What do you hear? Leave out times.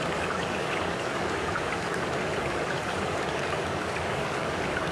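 Steady running water, like a babbling stream, at an even level with a few faint ticks: the water track that covers a subliminal recording.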